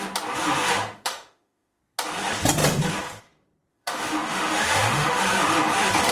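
A Chrysler 360 V8 being cranked on its starter in three tries, a short one, a shorter one and a longer one of about two and a half seconds, each stopping abruptly. It turns over without firing, a no-start caused by the electric choke being set fully on.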